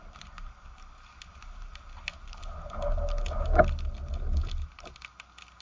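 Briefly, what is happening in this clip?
Small fire of dry twigs and branches crackling, with many irregular sharp pops as it catches.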